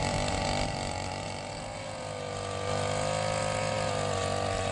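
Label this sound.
brush cutter engine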